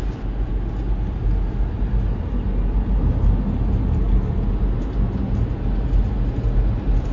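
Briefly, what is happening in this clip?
Steady low rumble of a car's engine and tyres on the road, heard from inside the moving car.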